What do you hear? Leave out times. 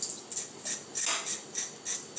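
Kitchen tap running into a stainless-steel sink while whole fish are scraped with a fork to remove their scales.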